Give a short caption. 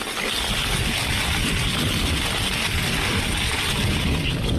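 Mountain bike riding downhill over dry leaves and grass: tyres rolling and rattling, with wind rumbling on the microphone.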